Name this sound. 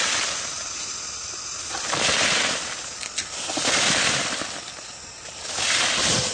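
rustling leaves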